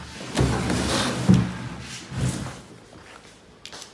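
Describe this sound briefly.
Large plastic toy building blocks clicking and clattering as a child handles them and presses them together.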